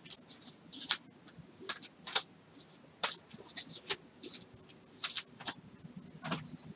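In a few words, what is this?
handling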